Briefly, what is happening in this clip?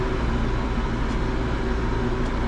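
New Holland 4030 tractor's diesel engine running steadily under load, heard from inside the cab while it drives along the hay windrows.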